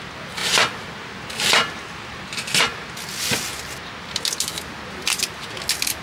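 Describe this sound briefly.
A series of sharp chopping knocks.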